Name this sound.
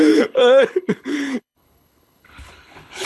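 water dispenser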